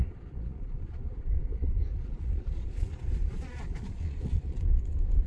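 Mazda 6 idling in reverse, heard from inside the cabin as a steady low rumble, with a brief hiss in the first half-second.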